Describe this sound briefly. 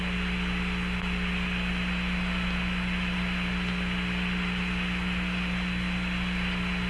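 Steady hiss and hum of an open Apollo air-to-ground radio channel between transmissions.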